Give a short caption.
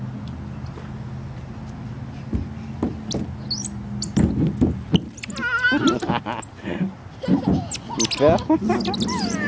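A steady low hum.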